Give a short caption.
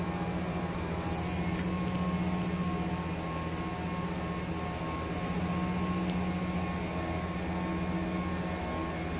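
Jar-test paddle mixers running with a steady motor hum.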